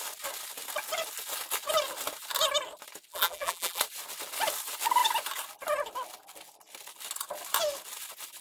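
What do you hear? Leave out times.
Plastic courier mailer bag being pulled, torn open and crinkled by hand, a steady patter of crackles with many short squeaks as the plastic stretches.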